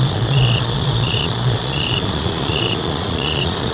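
A cricket chirping steadily, short even chirps about three every two seconds, over a low steady hum that drops away about two seconds in.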